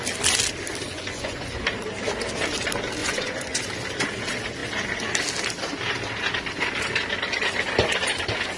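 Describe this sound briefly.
Indoor shop noise: a steady background hum with scattered small clicks, taps and rustles of goods being handled.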